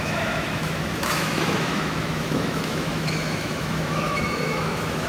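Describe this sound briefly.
Badminton hall ambience with a steady low hum.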